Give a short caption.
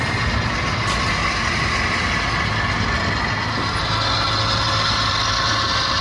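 HO-scale model double-stack train running on the layout: a steady whirr of the locomotive motor and rolling wheels on the track.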